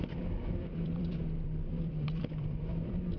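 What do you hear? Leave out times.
Acura RSX Type-S's 2.0-litre four-cylinder engine heard from inside the cabin during an autocross run, its pitch rising and falling with throttle through the course.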